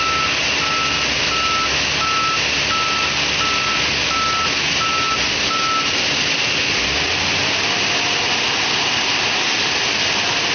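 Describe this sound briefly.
Lovol wheel loader's diesel engine running under load, revving up a few times, while its reverse alarm sounds in three runs of steady, evenly spaced beeps as it backs away from the dump truck.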